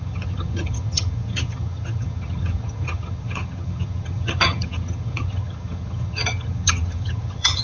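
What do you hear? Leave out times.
Close-up chewing and mouth sounds of someone eating rice and fried fish, with a few sharp clicks of a metal spoon on a ceramic plate.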